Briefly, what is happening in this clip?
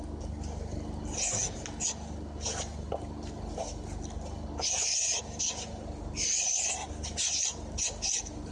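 A person's short, sharp hissing breaths in quick irregular runs, exhaled with fast punching arm movements.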